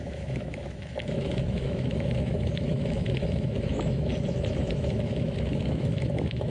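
Gravel bike rolling fast over a dirt-and-gravel path: tyre crunch and rumble with many small clicks and rattles from the bike, louder from about a second in.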